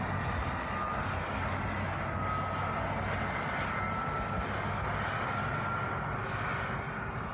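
Stewart & Stevenson M1088 FMTV truck with a Caterpillar 3116 diesel, driving along a highway and heard from a distance: a steady drone with a faint high whine that drifts slightly in pitch.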